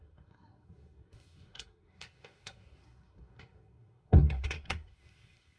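A door being shut with one heavy thunk about three and a half seconds in, followed by a few short knocks. A few light clicks of handling come before it.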